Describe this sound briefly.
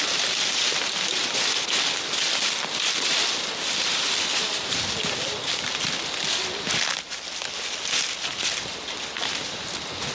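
Footsteps crunching and rustling through dry fallen leaves and brushy undergrowth.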